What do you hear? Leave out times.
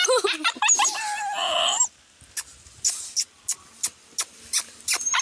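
Injured puppy crying in distress: high, wavering yelps and whines.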